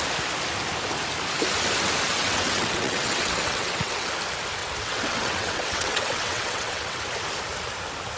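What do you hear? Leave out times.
Small sea waves washing in over a flat sandy beach.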